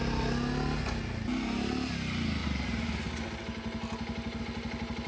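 Motorcycle engine running as the bike is ridden, then settling into a steady, evenly pulsing idle about halfway through.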